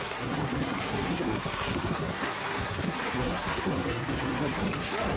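Strong wind buffeting the microphone: a loud, steady, rough rumble with no pauses.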